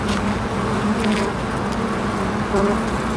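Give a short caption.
Honeybees buzzing at the hive entrance: a steady colony hum whose pitch wavers slightly as bees move near the microphone, with a few faint ticks.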